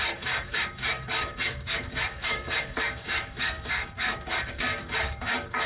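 Socket ratchet clicking at about four strokes a second as it spins a loosened blade nut off the bolt of a rotary cutter, with a couple of louder strokes near the end.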